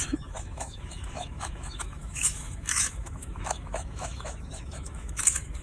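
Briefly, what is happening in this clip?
A young macaque biting and chewing a raw cucumber: a scattered run of crisp crunches and clicks, a few of them louder, over a steady low rumble.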